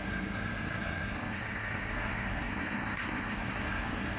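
A vehicle engine idling steadily, with one short sharp click about three seconds in.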